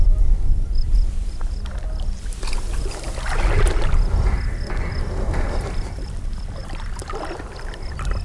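Water splashing and sloshing in shallow water, loudest in the middle, most likely from a carp fighting on a tenkara line, with low wind rumble on the microphone throughout and faint, evenly repeating high insect chirps.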